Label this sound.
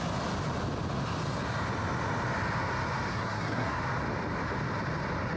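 jet engine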